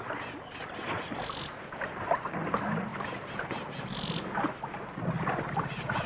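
Shallow muddy water splashing and sloshing as an elephant calf stirs it with its trunk and feet, with many small wet slaps and clicks.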